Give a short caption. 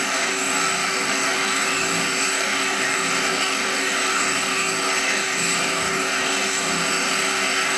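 Citizen L16 CNC Swiss-type lathe's main spindle running free at about 3,000 rpm, a steady whine made of several tones over a hiss.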